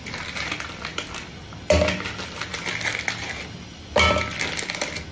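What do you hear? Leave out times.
Plastic biscuit wrapper crinkling and rustling as an Oreo packet is handled and torn open. Oreo biscuits are dropped into a steel mixer-grinder jar, giving three sharp knocks with a brief ring of the metal.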